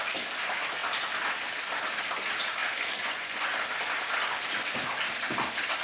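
Battered chicken pieces frying in hot oil: a steady sizzle with fine crackling.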